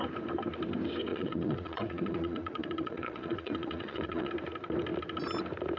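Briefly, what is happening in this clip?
Mountain bike rolling slowly over a snowy trail, picked up by the bike-mounted camera: irregular clicks and knocks from the bike over a steady hum.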